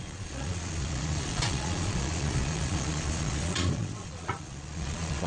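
A few sharp knocks and clinks as lamb is trimmed by hand with a knife and pieces land against steel bowls; the loudest knock comes a little under four seconds in. A steady low hum runs underneath.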